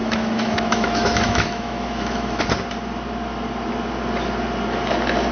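Handling noise: light clicks, knocks and rustling as plastic cordless handsets and a cardboard box are handled. Under it runs a steady hum with a faint whine.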